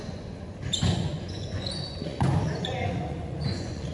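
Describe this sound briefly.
Volleyball rally in an indoor hall: several sharp slaps of hands hitting the ball.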